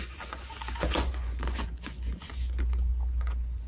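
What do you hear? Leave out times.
Camera packaging being handled and opened by hand: irregular rustling, crinkling and tearing of paper and plastic with scattered clicks.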